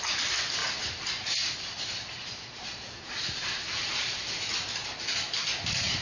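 Small dogs running on a hardwood floor, their claws clicking and scrabbling in quick irregular runs, with one sharper knock about one and a half seconds in.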